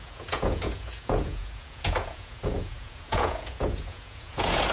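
Wooden bedroom door being shoved repeatedly against something holding it from behind, giving about six dull knocks roughly two-thirds of a second apart. Near the end comes a louder, longer burst of noise.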